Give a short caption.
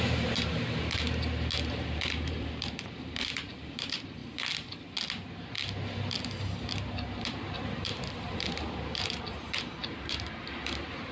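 Hard, uncooked long-grain rice being crunched between the teeth.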